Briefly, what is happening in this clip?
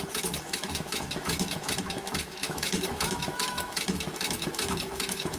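Vintage treadle-powered straight-stitch sewing machine running steadily, its needle and mechanism clicking rapidly, while sewing free-motion embroidery stitches.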